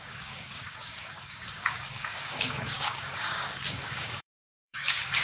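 Irregular crackling rustle of leaves and twigs as long-tailed macaques climb and move through a tree, growing busier from about half a second in. It cuts out completely for about half a second near the middle.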